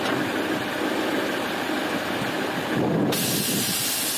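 Air Lift 3P air suspension on a Mustang venting air from its bags as the car drops: a steady hiss, with a brief change in tone about three seconds in.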